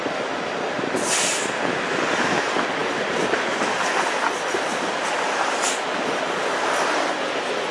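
Toronto streetcar running along its rails, heard from on board: a steady running noise of wheels and motors. Short, sharp high-pitched hisses cut through it three times, the strongest about a second in.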